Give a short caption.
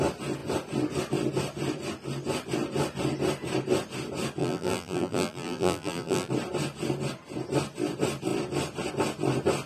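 Hand-pushed western handsaw cutting through a wooden board with a steady run of back-and-forth rasping strokes.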